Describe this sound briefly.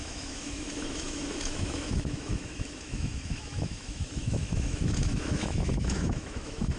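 Mountain bike rolling fast down a dirt jump trail: wind buffeting the microphone over the rumble of knobby tires on packed dirt.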